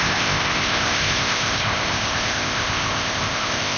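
Heavy rain falling steadily, a continuous even hiss with a low rumble underneath.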